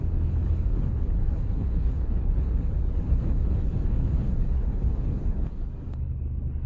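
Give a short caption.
Motorcycle on the move, recorded on the bike: a loud, steady low wind-and-engine rumble whose character shifts abruptly a few times.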